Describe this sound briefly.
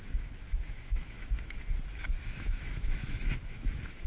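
Skis hissing through powder snow in a continuous run, with frequent irregular low thuds from jolts and wind buffeting on the camera's microphone and a few sharp clicks.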